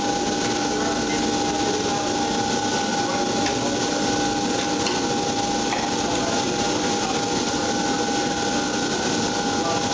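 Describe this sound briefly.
Steady hum and hiss of a 1960s elevator relay controller with its transformers in operation, several steady pitched tones held throughout. A few faint relay clicks are scattered through it.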